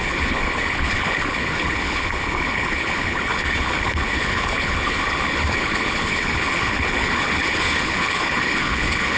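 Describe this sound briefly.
Whitewater rapids rushing steadily around a kayak, with a few short sharp knocks here and there.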